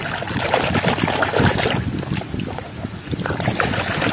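A hand swishing and scrubbing a toy truck in a basin of muddy water: irregular sloshing and splashing.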